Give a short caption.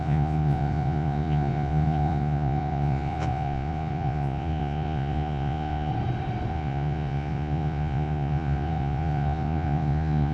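Dubai Metro electric train running between stations, heard from inside the carriage: a steady rumble with a constant whine running through it.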